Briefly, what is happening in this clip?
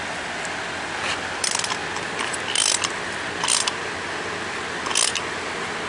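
Socket ratchet clicking in short runs, over and over, as it turns a 1/4-inch pipe tap to cut threads into a Briggs & Stratton engine's cylinder head.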